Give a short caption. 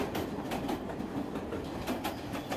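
R46 subway train pulling out of an elevated station, with a rising whine as it starts off.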